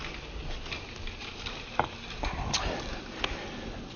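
Footsteps climbing stage steps, with scattered light knocks and handling noise as a man reaches the lectern and sets down a cup.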